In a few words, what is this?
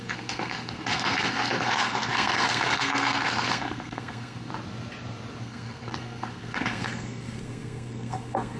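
plastic bag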